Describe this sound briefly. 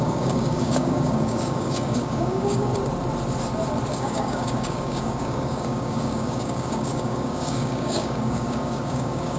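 Hands shaping soft bread dough into rolls, with scattered light taps and soft handling noises on a plastic cutting board, over a steady background hum.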